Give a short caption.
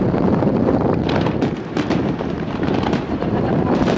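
Aerial firework shells bursting in rapid succession.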